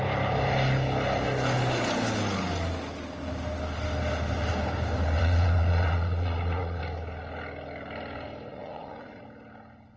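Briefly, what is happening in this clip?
Propeller-driven plane flying past.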